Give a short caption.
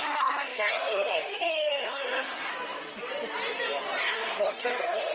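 Indistinct chatter of many diners talking at once in a large, busy restaurant dining room, with no single voice standing out.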